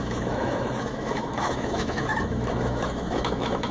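Scattered light clicks and rustling as items are handled in an opened cardboard subscription box, over a faint low hum.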